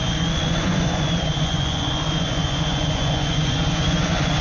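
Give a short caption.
WOV Y6 500 Y6 multicopter's six electric motors and propellers giving a high whine that wavers in pitch with throttle as it flies.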